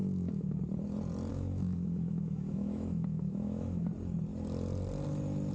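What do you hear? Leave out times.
ATV and dirt bike engines running and revving during a group street ride.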